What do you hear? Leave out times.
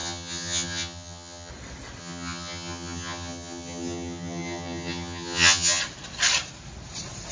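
Engine oil being poured from a can into the oil filler: rubbing and scraping of the can on the filler neck.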